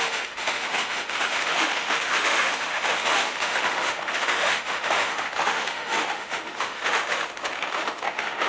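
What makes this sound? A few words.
plastic bag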